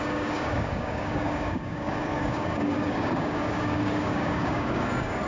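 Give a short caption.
Horizontal cardboard baling press running: a steady mechanical noise with faint whining tones.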